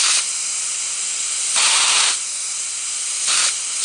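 High-speed dental handpiece with its air-water spray running, giving a low steady hiss with three short, louder bursts of hiss: at the start, about two seconds in, and near the end.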